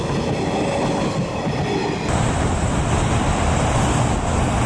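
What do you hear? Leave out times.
381 series electric limited express train approaching and passing at high speed.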